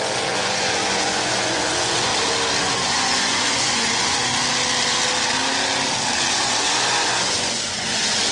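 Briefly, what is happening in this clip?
Several demolition derby cars' engines running and revving at once, their pitches rising and falling as the cars accelerate and back off.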